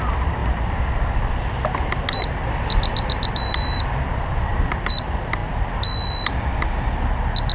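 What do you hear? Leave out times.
Spektrum DX6i radio transmitter beeping: runs of short, high beeps broken by a couple of longer ones, the sound of its trim switches being stepped.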